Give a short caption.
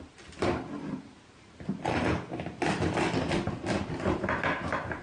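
A knife sawing through a crusty baguette on a slatted wooden bread board, with crackling crust and the blade knocking the wood.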